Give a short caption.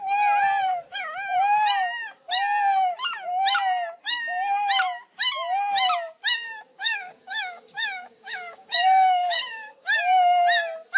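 Chihuahua puppy howling.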